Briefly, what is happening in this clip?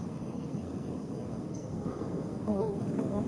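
Insects buzzing steadily.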